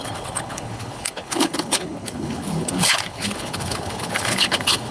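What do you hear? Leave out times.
Metal clinks and knocks as an aftermarket Lexx motorcycle muffler is handled and twisted loose from its exhaust link pipe.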